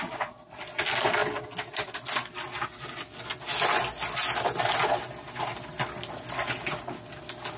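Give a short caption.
Pet rats moving about a white wire cage: scattered clicks and rattles of the bars.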